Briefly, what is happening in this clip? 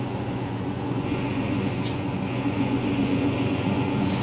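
Cabin sound of a Mercedes-Benz Citaro G articulated bus under way: a steady engine hum with road noise, a higher whine that comes and goes, and occasional knocks and rattles from the interior.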